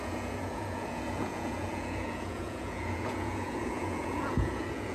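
SereneLife Pure Clean robot vacuum running: a steady whir of its suction motor and brushes over a low hum, with a single low thump about four seconds in.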